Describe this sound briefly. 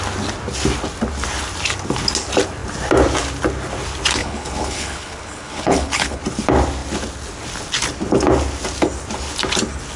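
A gloved hand kneading coconut-flour dough in a stainless steel mixing bowl: irregular knocks, taps and rubbing as the dough is pressed and the bowl shifts about.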